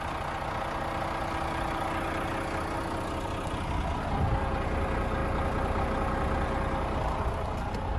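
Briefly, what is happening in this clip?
Renault T460 truck's DTI 11 six-cylinder diesel engine idling steadily.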